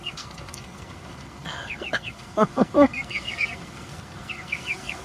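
Nearly grown young hens (pullets) peeping in runs of short, high-pitched cheeps, still sounding like chicks. A few louder, lower calls that fall in pitch come about two and a half seconds in.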